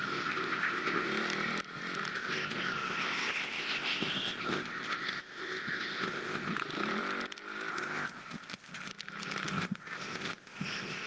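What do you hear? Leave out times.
Husqvarna FX 350 dirt bike's single-cylinder four-stroke engine running under load while riding, revs rising and falling constantly, with frequent knocks and rattles over rough ground.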